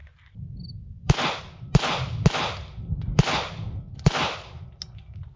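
Five 9mm shots from a Staccato P 2011 pistol, fired at an uneven pace about half a second to a second apart, each trailing off in a short echo.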